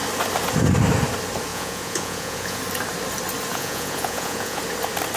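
Stündenglass gravity bong turning over, water draining between its glass chambers as faint scattered clicks and ticks. A brief low thump about half a second in.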